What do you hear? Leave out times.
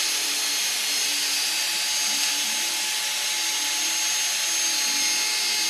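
Cordless handheld vacuum cleaner switched on and off at its trigger.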